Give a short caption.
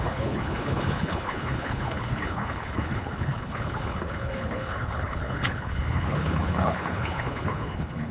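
GMC Sierra 2500 plow truck creeping forward in first gear, its engine running steadily under a constant rush of snow being pushed and scraped along by the Meyers plow blade.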